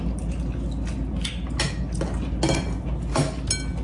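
Metal spoons clinking and scraping against ceramic bowls and plates during a meal, several sharp clinks, a couple of them ringing briefly.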